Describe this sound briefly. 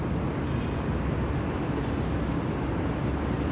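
Street traffic noise: a steady rumble of vehicle engines.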